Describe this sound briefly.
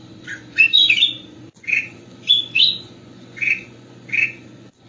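A caged ruby-throated bulbul (kutilang emas) singing.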